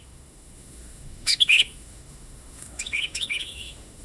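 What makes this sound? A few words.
bulbul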